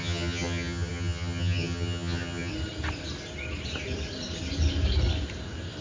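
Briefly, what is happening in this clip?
Forest ambience.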